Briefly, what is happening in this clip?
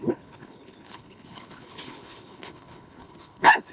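Dog barking.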